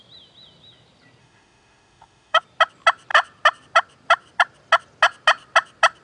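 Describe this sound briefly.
Turkey yelping.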